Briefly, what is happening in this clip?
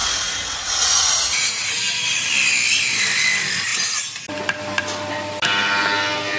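A handheld corded power tool cutting into old railway-sleeper timber, a steady grinding noise whose pitch rises and falls.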